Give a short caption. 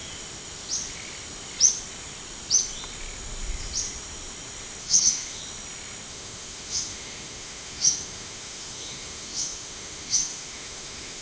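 Tree-canopy ambience: a steady high-pitched insect drone.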